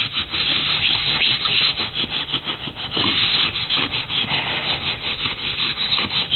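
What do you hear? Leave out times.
A hand-held pad rubbed rapidly back and forth over paper: a fast, scratchy rubbing that goes on in quick strokes.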